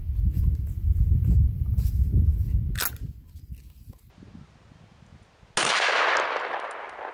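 One shot from a 12-gauge Mossberg 930 semi-automatic shotgun firing a target load about five and a half seconds in, loud and sudden, its echo fading over about two seconds. Before it come a low rumble and a single sharp metallic click about two and a half seconds in as the gun is loaded.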